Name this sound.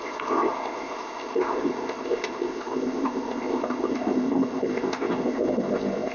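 underwater bubbles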